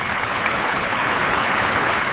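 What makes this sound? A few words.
audience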